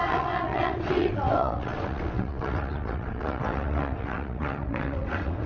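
A group of schoolchildren shouting a greeting together, the voices holding a long call that breaks off with a few rising and falling cries in the first two seconds, then cheering with a run of quick, sharp claps.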